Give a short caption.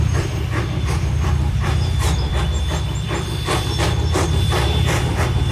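Jeddo Coal Co. No. 85 steam locomotive working toward the listener.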